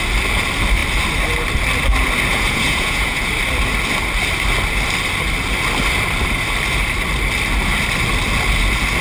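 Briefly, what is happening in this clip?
Hobie 21SE catamaran's hull rushing through choppy water under sail: a steady hiss of wash and spray.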